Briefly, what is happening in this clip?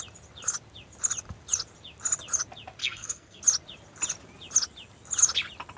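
Eurasian tree sparrows chirping at the nest.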